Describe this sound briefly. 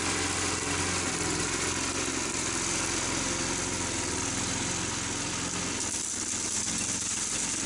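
Small gasoline engine of a walk-behind lawn machine, either a power rake or a mower, running steadily under load as it is pushed across a lawn.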